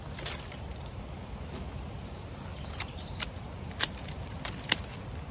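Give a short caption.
Irregular sharp clicks and snaps of hand work in a garden border, about ten of them.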